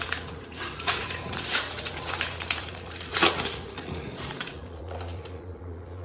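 Foil trading-card pack wrapper crinkling as gloved hands pull it open and slide the cards out: scattered crackles and rustles over a low steady hum.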